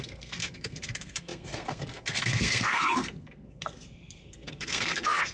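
Chihuahua barking in short bursts, loudest twice near the end, with claws clicking and scrabbling on a car dashboard in between.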